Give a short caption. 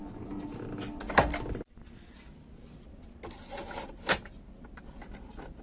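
Sharp plastic clicks and clunks from the cassette mechanism of a HAN radio cassette recorder as it is handled: the cassette door being shut and the piano-key transport buttons being pressed. A few separate clicks.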